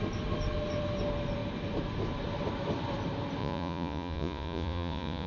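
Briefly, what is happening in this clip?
Class 187 TRAXX electric locomotive passing slowly with a steady electric whine, hauling empty car-transporter wagons whose wheels rumble and click over the rails and points.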